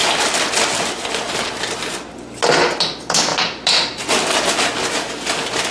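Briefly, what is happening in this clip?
Frozen chicken strips sizzling and crackling in hot oil in a wok as they are laid in a few at a time.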